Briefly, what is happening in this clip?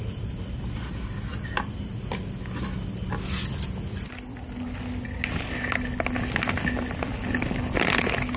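Kitchen knife slicing a raw potato into rounds on a wooden cutting board.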